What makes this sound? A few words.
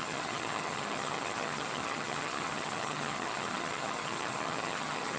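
running water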